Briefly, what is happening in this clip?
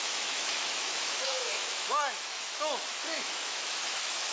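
Steady rush of falling water into a rock pool.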